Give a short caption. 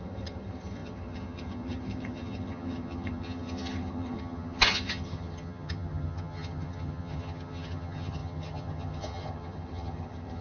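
Small metal engine parts and hand tools clicking and clattering as they are handled and set down while a Saito FA-82 four-stroke glow engine is being taken apart.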